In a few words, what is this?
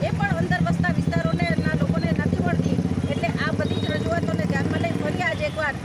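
vehicle engine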